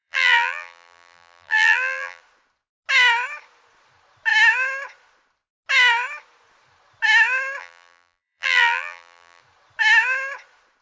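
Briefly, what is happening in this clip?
Domestic cat meowing over and over.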